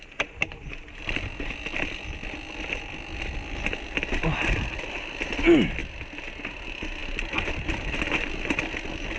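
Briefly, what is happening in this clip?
Bicycle being ridden over uneven ground: a steady rumble of tyres with rattling and clicking from the bike.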